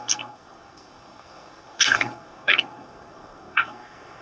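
Mostly near silence, with three faint short rustling scrapes as moist topsoil is tipped from a plastic cup into a plastic bottle: about two seconds in, again shortly after, and near the end.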